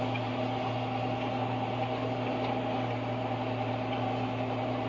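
Tractor engine running at a steady speed, heard from inside the cab as an even drone with a low hum, while chopping corn alongside a forage harvester.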